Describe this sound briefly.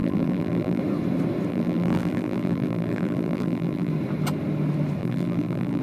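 Jet airliner rolling out on the runway after touchdown, heard from inside the cabin: a loud, steady rumble of engines and wheels on the runway that eases slightly.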